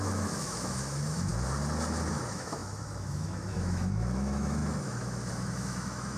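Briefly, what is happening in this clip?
80-series Toyota Land Cruiser engine revving up and easing off several times as the four-wheel drive crawls through a shallow, muddy stream crossing.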